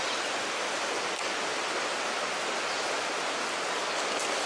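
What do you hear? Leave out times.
Fast, turbulent river current rushing over rock: a steady, even rush of water.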